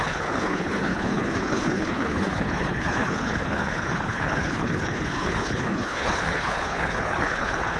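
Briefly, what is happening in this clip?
RC model plane's motor and propeller, heard from a camera on the airframe, whining at a steady high pitch.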